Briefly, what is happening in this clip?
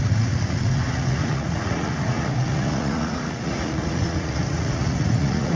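Several V8 pickup and SUV engines of demolition-derby trucks running and revving together, pitch rising and falling as the trucks accelerate and back up.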